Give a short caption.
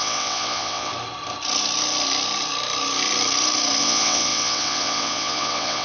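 Carbide turning tool cutting the inside of a spinning wooden bowl on a lathe.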